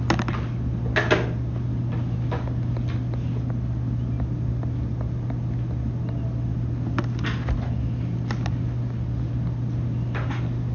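A steady low hum with a few short, soft taps and clicks scattered through it, the loudest a pair about a second in.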